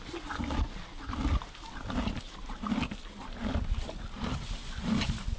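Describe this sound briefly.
A horse eating feed while being brushed.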